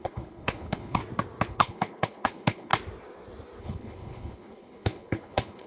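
A quick run of sharp taps on a mini plus hive box, about five a second for two seconds, then three more near the end, over the steady hum of honeybees.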